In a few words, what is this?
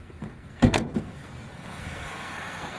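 car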